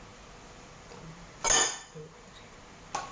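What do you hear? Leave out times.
Kitchenware clattering.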